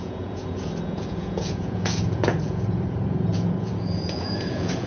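A steady low mechanical hum, a little louder in the middle, with a few light clicks and a brief faint high tone near the end.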